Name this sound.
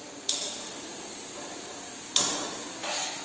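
spoon and pan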